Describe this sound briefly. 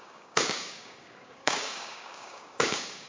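Aerial consumer fireworks firing shot after shot.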